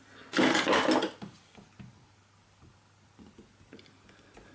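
Fingers prising a small part off a motorcycle fuel injector: a loud rustling scrape about half a second in, then a few faint clicks and a sharp click near the end.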